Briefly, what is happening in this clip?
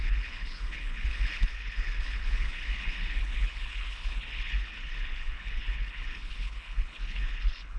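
Wind buffeting a body-worn GoPro's microphone during a fast run down a groomed ski slope, over a steady hiss of sliding on packed snow.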